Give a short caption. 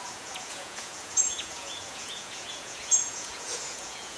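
Forest ambience: insects chirping in steady repeating rows.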